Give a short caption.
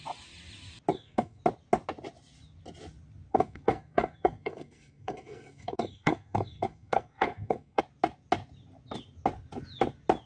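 Pestle pounding garlic cloves with salt in a wooden mortar.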